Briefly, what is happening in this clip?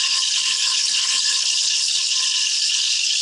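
Cooking oil heating in a wok for sautéing.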